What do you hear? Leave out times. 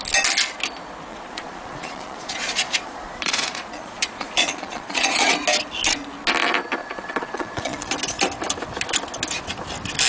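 Antique mantel clock ticking as its pendulum swings.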